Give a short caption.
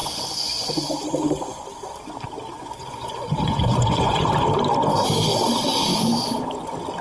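Scuba diver breathing through a regulator underwater.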